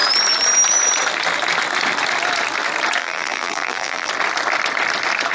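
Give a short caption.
Crowd applauding and clapping steadily at a political rally.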